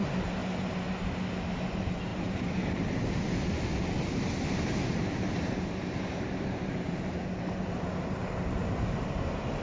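Sea surf breaking and washing up a sandy beach, a steady rushing hiss of waves, with wind buffeting the microphone. A faint steady low hum runs underneath and stops near the end.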